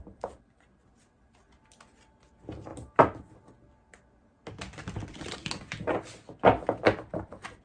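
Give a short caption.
Tarot cards shuffled and handled by hand: bursts of quick papery slaps and flicks with short pauses between.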